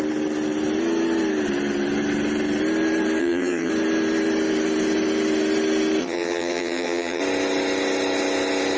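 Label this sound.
tank engine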